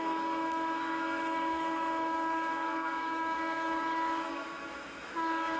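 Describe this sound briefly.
Indian Railways electric locomotive horn blowing long blasts as an express train approaches.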